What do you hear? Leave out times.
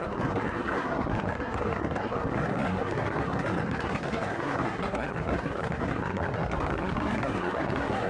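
Steady rushing road and wind noise from a moving car, with wind buffeting the microphone.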